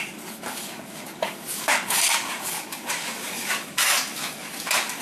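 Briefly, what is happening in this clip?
Hands handling LED backlight strips on a TV's sheet-metal back panel.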